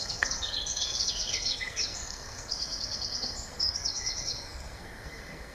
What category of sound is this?
Soundscapes > Nature